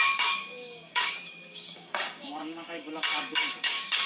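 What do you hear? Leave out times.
Hammer striking the blade of a brass boat propeller laid over a wooden block, beating it to set the blade's shape and pitch.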